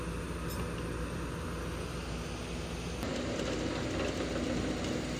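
Flatbed tow truck running with a steady low drone, its tone changing abruptly about three seconds in.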